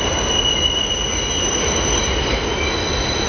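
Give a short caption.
R142 subway train running on an elevated steel structure: a continuous heavy rumble with the wheels squealing on and off in several high, thin tones.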